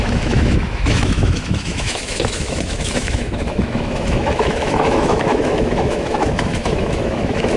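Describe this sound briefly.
Mountain bike rolling down a rocky trail: tyres crunching over stones, with the chain and frame rattling in a steady run of short knocks.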